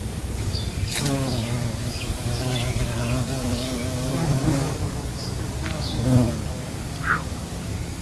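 Eastern carpenter bee buzzing in flight close to the microphone: a low wing-buzz with a wavering pitch that starts about half a second in, runs for some four seconds, and returns briefly near the end.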